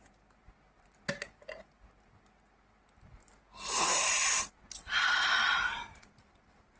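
Two long, loud sniffs, one right after the other and each about a second long, taken close to the microphone. A light glass clink comes about a second in.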